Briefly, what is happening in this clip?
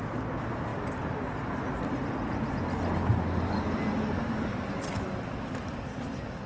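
Steady outdoor background noise of distant city traffic.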